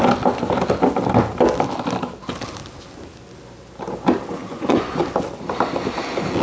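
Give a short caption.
Small hand screwdriver driving screws into the corners of a plastic electrical box cover, the screws scraping and creaking as they turn, between clicks and knocks as the box and tools are handled.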